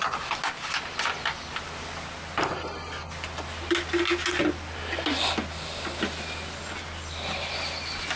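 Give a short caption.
Plastic coil-cleaner jug and coil-gun sprayer bottle being handled: scattered light clicks and knocks as cleaner is poured into the bottle and the sprayer head is fitted.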